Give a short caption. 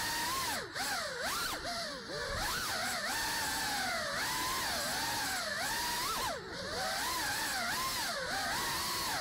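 GEPRC Cinelog35 cinewhoop's brushless motors and propellers whining, the pitch swooping up and down constantly as the throttle changes, with a few brief dips where the throttle is chopped. It is heard close up through the onboard camera's microphone.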